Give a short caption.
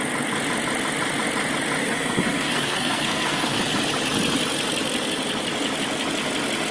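BMW M62B44TU 4.4-litre V8 idling, heard close up in the engine bay.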